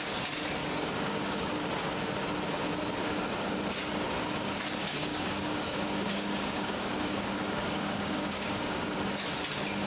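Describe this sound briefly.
Clay-brick production machinery running with a steady multi-tone hum, with scattered sharp knocks and clacks as bricks are handled and stacked.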